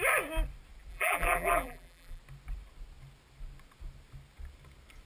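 Husky barking in two loud bursts about a second apart, each a quick run of barks with bending pitch. Softer low thumps follow.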